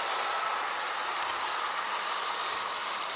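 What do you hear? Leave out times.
HO-scale model train running along the track, heard from a camera mounted on it: a steady mechanical rattle and hum from the motor and wheels.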